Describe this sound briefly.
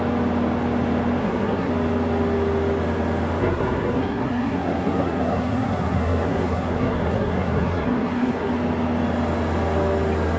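Hydraulic excavator engine running steadily, its drone shifting in pitch now and then as the hydraulics take load.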